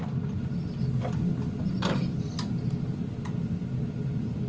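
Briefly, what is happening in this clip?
Scattered small clicks and clinks of the air box and throttle linkage being fitted by hand on a Briggs & Stratton 6 HP mower engine, over a steady low hum.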